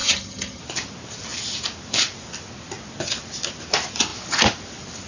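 Tarot cards being shuffled and handled, faint soft flicks and riffles with one louder tap about four and a half seconds in.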